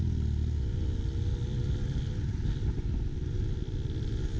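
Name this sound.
motorcycle engine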